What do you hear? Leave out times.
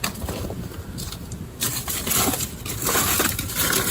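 Gloved hands scraping and rustling in dry, dusty dirt.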